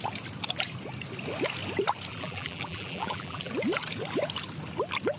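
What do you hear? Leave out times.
Underwater ambience: bubbles gurgling as many short rising blips, with a scatter of small sharp clicks over a low steady hum.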